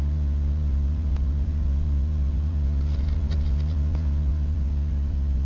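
Steady low electrical mains hum with a ladder of overtones, and a few faint computer mouse clicks.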